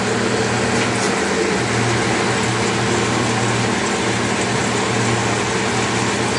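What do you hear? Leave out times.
A steady low machine hum with an even background hiss.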